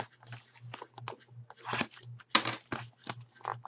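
Plastic shrink wrap crinkling and tearing as it is pulled off a sealed trading-card hobby box, in a quick run of irregular crackles that is loudest about two and a half seconds in. A faint steady low hum runs underneath.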